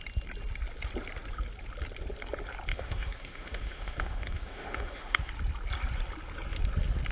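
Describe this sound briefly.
Muffled water sloshing and gurgling around an underwater camera, with a steady low rumble and many small scattered clicks.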